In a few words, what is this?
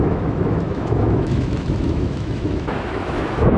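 thunder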